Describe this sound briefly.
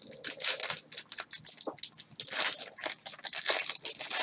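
Plastic wrappers of Panini Certified basketball card packs being torn open and crumpled by hand: irregular bursts of tearing and crinkling.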